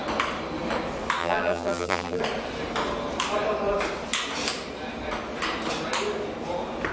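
Table tennis rally: the ping-pong ball clicking sharply off paddles and the tabletop, about two hits a second, with voices talking in the background.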